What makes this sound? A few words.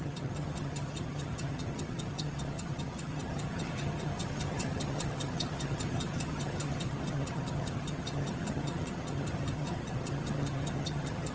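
watch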